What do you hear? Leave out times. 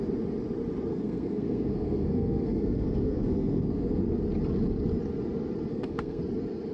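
Steady low rumble of airflow and engines inside an Airbus A300-600 cockpit on final approach.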